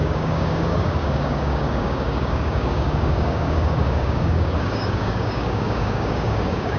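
Steady roar of city traffic with a low engine hum, mixed with the dense massed chatter of a large flock of common starlings.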